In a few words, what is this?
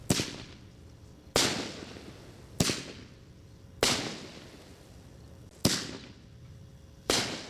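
firework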